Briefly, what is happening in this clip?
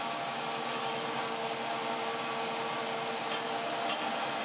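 Two-stage plastic recycling machine running steadily: a constant mechanical hiss with several steady tones held through, and a few faint ticks.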